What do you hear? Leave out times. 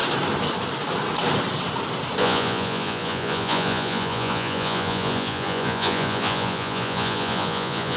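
Automatic rusk packing machine running: a steady mechanical clatter from its conveyor and feed chain, with many sharp clicks throughout.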